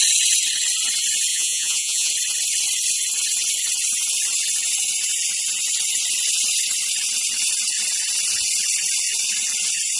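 Handheld 3000 W fiber laser welding gun welding 6 mm aluminium: a steady high hiss with faint irregular crackle. It starts abruptly and cuts off abruptly near the end.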